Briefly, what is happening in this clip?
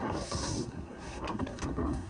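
Irregular wooden knocks and clunks as a Singer sewing machine is tipped down into its wooden cabinet and the cabinet's hinged top is folded shut over it, with short rustles of handling between the knocks.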